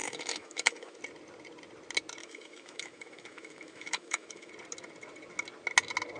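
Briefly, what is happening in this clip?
Small screwdriver driving screws into the metal backplate of an NVIDIA GeForce RTX 2060 graphics card: scattered light metallic clicks and ticks.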